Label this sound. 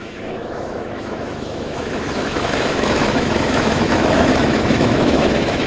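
model airplane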